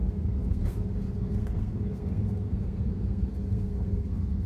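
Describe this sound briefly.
Steady low rumble inside an Airbus A320-214's cabin as the airliner rolls down the runway after landing: its CFM56 engines running and the landing gear rolling on the runway.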